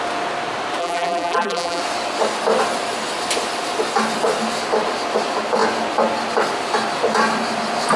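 A folded cloth rubbed around the inside of a hot, steaming carbon steel wok, with irregular short scuffs and clicks starting about a second in, over a faint steady hiss.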